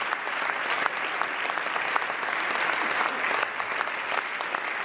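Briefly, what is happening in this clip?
Large audience giving a standing ovation: many people clapping steadily, in a dense continuous patter of hand claps.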